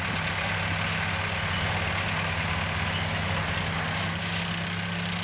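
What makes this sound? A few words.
tractor engine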